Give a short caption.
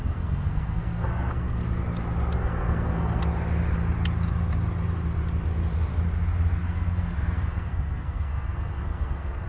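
Light aircraft's piston engine running steadily at low power, a low hum that holds throughout.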